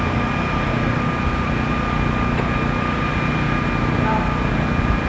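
Steady background noise: a low rumble and hiss with a faint, steady high whine, and no distinct event.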